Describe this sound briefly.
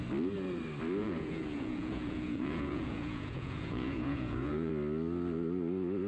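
MX2-class motocross bike engine heard up close from the bike, revving hard and dropping again and again as the rider accelerates out of turns, shifts and rolls off around a dirt track.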